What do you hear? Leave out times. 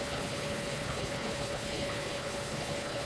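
Rupes random-orbital sander running steadily against body filler, its dust-extraction vacuum drawing through the hose: a constant whine over an even hiss.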